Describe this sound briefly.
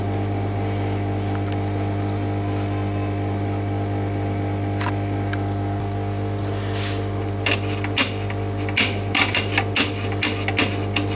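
A steady electrical hum with several pitched lines.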